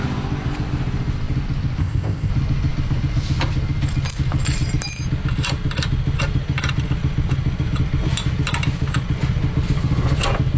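A motorcycle engine idling steadily, with sharp metallic clicks and clinks from a spanner working the rear drum-brake nuts, most of them in two clusters, one a few seconds in and one near the end.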